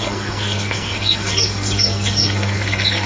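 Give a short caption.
Many birds chirping and calling busily and continuously, with rapid runs of short chirps, over a low steady hum.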